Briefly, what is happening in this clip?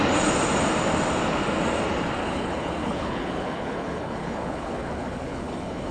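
DUEWAG U2-series Stadtbahn train pulling out of an underground station: the traction-motor whine rises steadily in pitch as it accelerates and the running noise grows louder.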